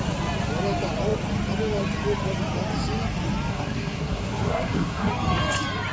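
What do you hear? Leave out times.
Diesel engine of a Kubota compact tractor running at low speed close by, a steady low rumble.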